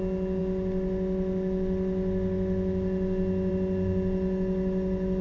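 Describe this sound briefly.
UP BOX 3D printer's Z-axis stepper motor driving the print platform upward at constant speed: a steady, even whine of one pitch with overtones.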